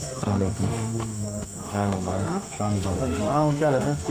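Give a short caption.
Crickets chirping in a steady high-pitched chorus, heard under men's voices as they exchange greetings.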